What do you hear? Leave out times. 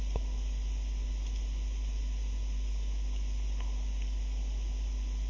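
Steady low electrical hum of the recording setup.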